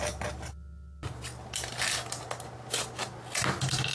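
Scissors cutting through a thin clear plastic bottle: irregular sharp clicks and crackles of the plastic as it is snipped, with a short pause about a second in.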